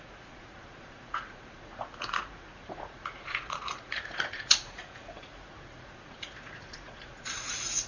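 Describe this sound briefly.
Sips, gulps and small clicks of drinking from a glass of iced tea with ice.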